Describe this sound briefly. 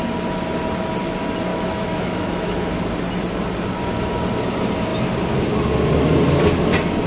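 Interior of a BTZ-5201 trolleybus: a steady electrical hum with thin whining tones.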